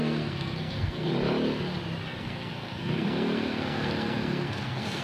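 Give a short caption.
Motorcycle and tricycle engines running and revving close by in slow street traffic.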